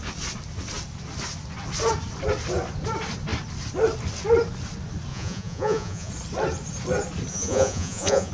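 Short animal calls repeated about twice a second, starting about one and a half seconds in and stopping near the end, over a steady low rumble.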